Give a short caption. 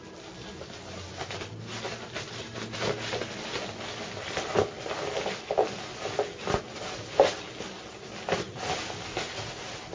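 Bubble wrap rustling and crackling as a power supply unit is handled and unwrapped.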